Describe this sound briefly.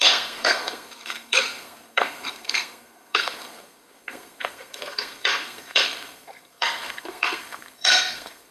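Metal chopsticks and a fork clinking and scraping against an aluminium foil pan and lobster shell as food is picked out: a dozen or more irregular sharp clicks and scrapes.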